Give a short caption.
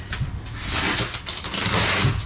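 Cardboard boxes being handled on a trailer floor.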